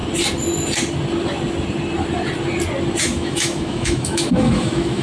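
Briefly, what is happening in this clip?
Barber's scissors snipping hair, a handful of separate short, sharp snips spread out, over a faint steady hum.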